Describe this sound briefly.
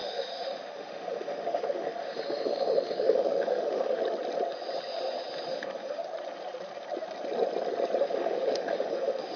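Underwater scuba sound: a diver's regulator breathing.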